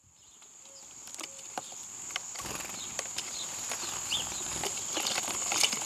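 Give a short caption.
Birds at their feed: many quick, irregular pecking taps with a few faint short chirps, over a steady high thin whine.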